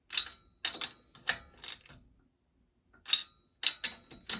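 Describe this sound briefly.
Socket ratchet clicking in two bursts of quick ticks as the cylinder head nuts are run down in a cross pattern.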